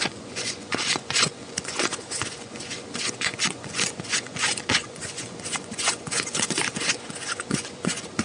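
A stack of paper US one-dollar bills counted by hand, each bill flicked over with a short crisp rustle, several a second, irregular, with one sharper snap about three and a half seconds in.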